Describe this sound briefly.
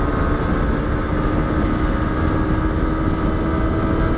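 Yamaha R15 V3's single-cylinder engine running under way at road speed.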